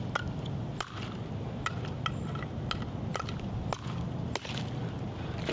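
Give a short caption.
A baby sledge tapping the steel spine of a Buck 110 folding knife's blade, about eight sharp metallic taps with a short ring, driving the edge into a chunk of cinder block.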